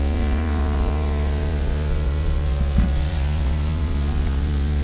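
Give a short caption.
Steady electrical mains hum with a constant thin high whine above it, and a few faint clicks scattered through it.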